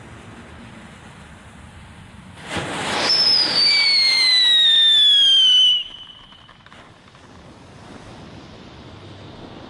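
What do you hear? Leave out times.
Black Cat Cat Mobile novelty firework car: a low fuse hiss.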